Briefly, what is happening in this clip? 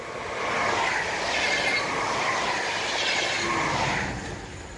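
Passenger train with double-deck carriages passing close by at speed.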